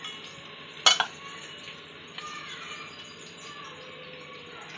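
Steel and glass kitchenware handled: one sharp clink about a second in, then faint scraping and light ringing as ground garam masala is tipped from a stainless steel mixer-grinder jar into a glass jar.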